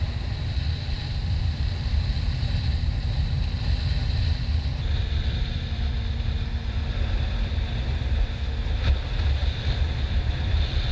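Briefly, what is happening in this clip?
Honda CB400 Super Four's 400cc inline-four engine running on the road, its note mostly holding steady with a few brief rises in pitch, under heavy wind rumble on the helmet-mounted camera.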